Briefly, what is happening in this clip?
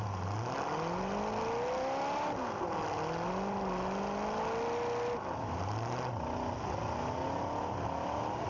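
Demolition derby car's engine, heard close through two straight exhaust pipes standing up through the hood, revving up and falling back over and over as the car drives and manoeuvres.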